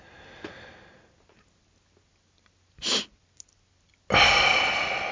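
A man breathes in briefly about three seconds in, then lets out a long sigh that fades away.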